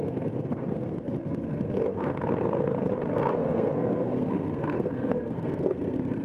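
Motorcycle engines running at low revs as a group of bikes rolls off at walking pace, the nearest being the rider's own Harley-Davidson V-twin. Steady, continuous rumble with slight rises and falls.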